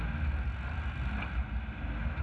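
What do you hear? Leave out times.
Racing vehicle's engine running steadily and close, with a heavy low rumble and no clear revving up or down.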